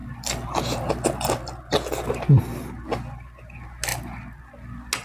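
Eating sounds: wet chewing with sharp lip smacks and mouth clicks at an irregular pace. There is one short, low throat sound about two and a half seconds in, the loudest moment.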